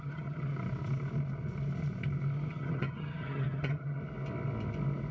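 Shipboard underway-replenishment fuelling rig during an emergency breakaway: a steady low mechanical hum with rushing wind and sea. It starts with a sharp knock and is broken by a few metallic clicks as the fuel probe is pulled from its receiver and hauled back along the span wire.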